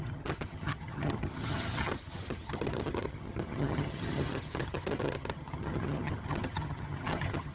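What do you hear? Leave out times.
Fireworks display: aerial shells bursting in rapid, continual bangs and crackles.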